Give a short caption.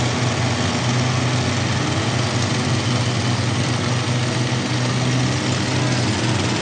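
An engine running steadily with an even, unbroken hum, typical of machinery running at an open-pit jade mine.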